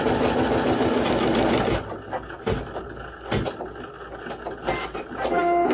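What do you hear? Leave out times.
Brother PE800 embroidery machine stitching a border on felt. Scattered single stitches come first.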